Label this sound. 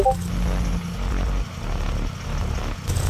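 car engine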